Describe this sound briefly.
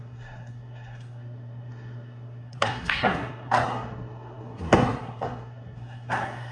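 Pool balls on a sinuca table clicking and knocking during a shot.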